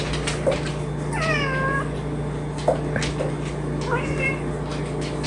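Two faint cries from a household pet: a roughly half-second call that bends in pitch about a second in, and a shorter one around three and a half seconds in.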